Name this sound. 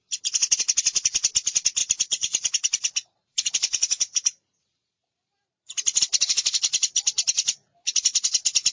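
sparrow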